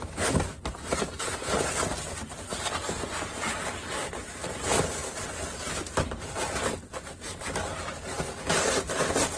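Rustling and crinkling of quilt cotton and stiff waterproof canvas being handled and pulled through as a sewn bag is turned right side out, with scattered soft rubs and taps.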